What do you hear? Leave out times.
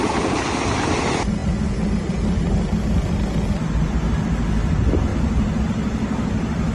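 Diesel railcar under way, heard from a carriage with open windows: a steady low engine drone over the rumble of the wheels on the track. The sound changes abruptly several times.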